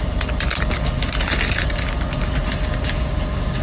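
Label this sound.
background rumble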